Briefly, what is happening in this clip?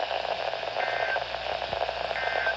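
Midland weather radio's speaker hissing with static.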